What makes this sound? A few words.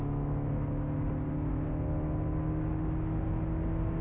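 car engine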